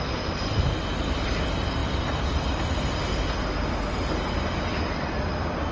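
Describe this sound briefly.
Alstom Coradia LINT diesel multiple unit running slowly into the station: a steady low rumble of engine and wheels, with thin high tones of wheel squeal on the curving track.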